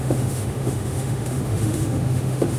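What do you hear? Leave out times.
Ground spices, onion and garlic frying in oil in a nonstick kadhai, sizzling softly while a silicone spatula stirs and scrapes through them with small scattered taps on the pan. The masala has gone a little dry in the pan. A steady low hum runs underneath.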